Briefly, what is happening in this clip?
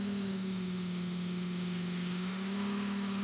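Multirotor drone's electric motors and propellers whining steadily, heard from the camera on board, with a thin high whine above.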